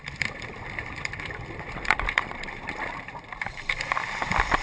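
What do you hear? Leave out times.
Underwater sound through a camera housing.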